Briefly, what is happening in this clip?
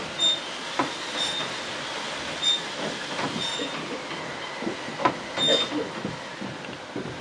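A large hand-worked wooden drum sound machine turning, giving a thin squealing tone that slowly rises and falls like a train's wheel squeal.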